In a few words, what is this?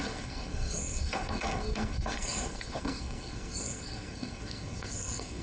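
cricket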